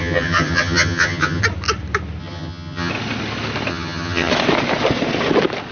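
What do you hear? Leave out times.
Jeep Wrangler TJ engine running low and steady.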